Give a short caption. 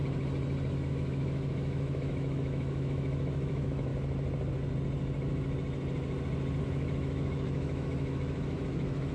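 Helicopter in flight, heard from inside the cabin: engine and rotors running at a steady drone, with a strong low hum and several steady tones above it that do not change.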